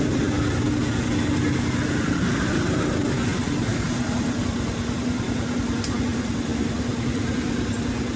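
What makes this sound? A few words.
motor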